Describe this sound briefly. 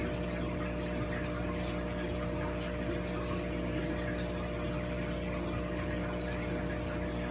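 Aquarium pump and filter running: a steady mains-like hum with several pitches over a constant sound of moving water.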